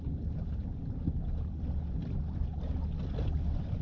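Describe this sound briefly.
Small fishing boat's motor running with a steady low hum, with wind rumbling on the microphone.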